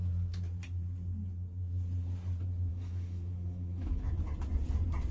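Enclosed gondola lift cabin riding the cable with a steady low hum. About three and a half seconds in comes a rougher rumble and rattle as the cabin runs over the pylon's sheave wheels.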